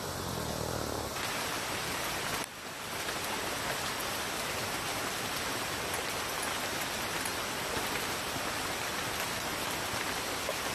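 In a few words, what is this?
rain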